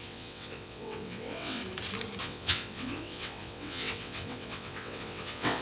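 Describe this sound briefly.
Folded paper triangle pieces of a 3D origami model rustling and clicking as they are pushed by hand into place around the structure.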